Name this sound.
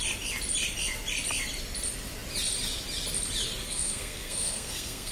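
bird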